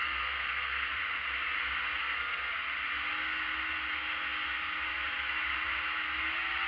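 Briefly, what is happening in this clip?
Arctic Cat ZRT600 three-cylinder snowmobile engine running at speed, its pitch wavering with the throttle, under a steady rush of wind.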